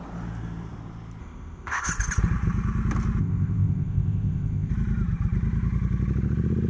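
Triumph Bonneville T120's parallel-twin engine ticking over, then getting clearly louder as the bike pulls away about two seconds in, just after a brief rush of noise. It then runs steadily under throttle, and the note shifts near the end.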